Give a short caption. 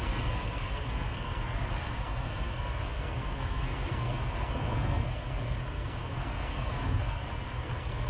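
Steady rumble of road and engine noise inside a moving car's cabin.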